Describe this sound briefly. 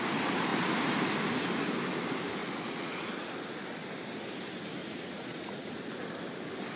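Ocean surf washing in and out over the shallows, swelling and easing in long surges.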